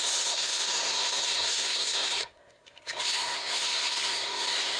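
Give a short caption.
Kranzle pressure washer spraying snow foam through a foam cannon.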